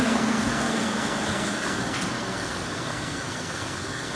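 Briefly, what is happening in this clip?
D&S Super 5000 in-bay car wash machine winding down.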